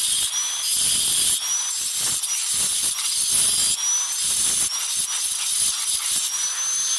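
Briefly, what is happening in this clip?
Angle grinder with a cutting disc cutting into the rim of a glazed ceramic water-lily bowl: a steady high-pitched grinding hiss, with the motor's whine sliding up in pitch again and again as the cut goes on.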